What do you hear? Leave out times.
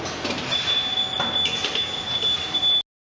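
Automated bakery line running: chain conveyors and tray handlers moving trays of dough.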